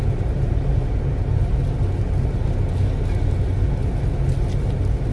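Steady low rumble inside a parked van during a snowstorm with strong wind, with no distinct events standing out.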